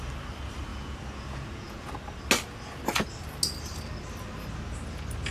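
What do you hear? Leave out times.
A few sharp clicks and clatters as a scooter's seat is unlatched and lifted open.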